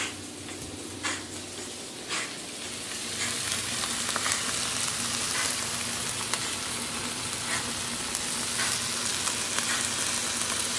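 Vegetables sizzling as they fry in pans, a steady hiss with a few light clicks in the first couple of seconds; the sizzle grows louder about three and a half seconds in.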